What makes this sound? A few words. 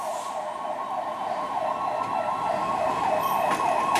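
subway train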